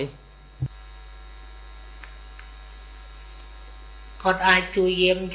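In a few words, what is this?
mains hum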